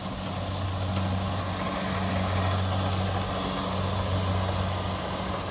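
Kubota rice combine harvester running at work, cutting and threshing rice: a steady engine drone with an even, low hum under the noise of the threshing.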